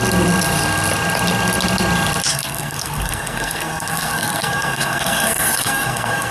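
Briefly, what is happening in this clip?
Cured epoxy resin piece being worked out of a flexible silicone mold by hand: rubbing and squeaking of the silicone with a few sharp clicks scattered through. A faint steady high whine runs underneath.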